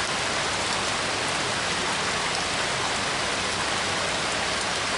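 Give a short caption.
Steady rain falling on a surface: an even, unbroken hiss.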